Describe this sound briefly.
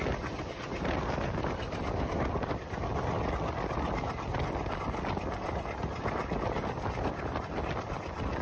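Passenger train running along the line, heard from an open coach window: a steady rumble of wheels on the rails with some clatter and rushing air.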